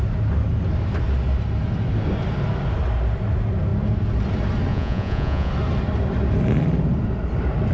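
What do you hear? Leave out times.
Vehicle driving slowly, a steady low engine and road rumble.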